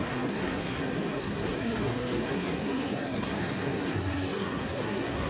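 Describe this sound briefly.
Loaded covered grain hopper cars rolling past at close range: a steady rumble of steel wheels on the rails, with a few clacks as wheels cross rail joints.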